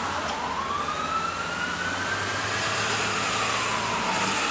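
Fire apparatus siren wailing: one slow wail rises over about two and a half seconds, falls away, and starts to rise again near the end, over the low steady hum of a running engine.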